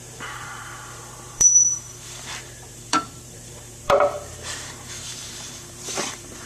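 Sharp metallic clinks of tools and parts against a 1939 Farmall F-20 engine's connecting rod and crankcase while the rod bearing cap is fitted. Three distinct strikes come about one and a half, three and four seconds in, two of them ringing briefly, followed by a few softer knocks.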